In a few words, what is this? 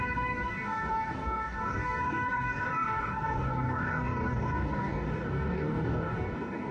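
siren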